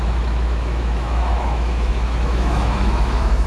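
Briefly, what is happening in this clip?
Car and traffic noise heard from inside an open-top car crawling in a motorway traffic jam: a steady low rumble with a haze of road noise.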